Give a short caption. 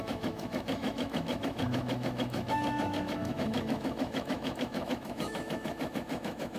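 Computerised embroidery machine stitching out a design in a hooped fabric: a fast, even rhythm of needle strokes over a hum that changes pitch in steps as the hoop is moved.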